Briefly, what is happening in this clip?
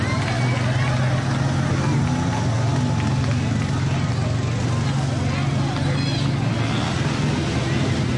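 Engines of slow-moving quad bikes and an SUV running steadily as they pass close by, a low hum under many people talking and calling out.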